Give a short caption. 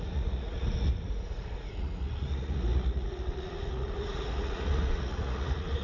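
Rice combine harvester running steadily, its engine and threshing drive giving a low rumble under a steady whine.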